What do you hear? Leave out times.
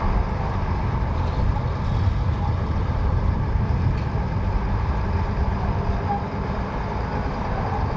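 Komatsu crawler bulldozer's diesel engine running steadily under load as it pushes soil with its blade, with the rattle of its steel tracks.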